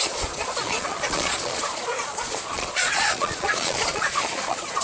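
A crowded flock of chickens clucking over one another, with a louder burst about three seconds in.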